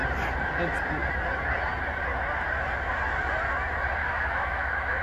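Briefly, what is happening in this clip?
A large flock of geese honking as it takes off from a pond: a steady, dense din of many overlapping calls, with a steady low rumble underneath.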